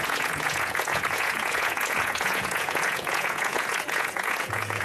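Audience applauding steadily, a dense patter of many hands clapping, with a faint low steady hum underneath.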